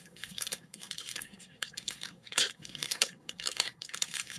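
Plastic snack wrapper crinkling as it is handled, in quick irregular crackles.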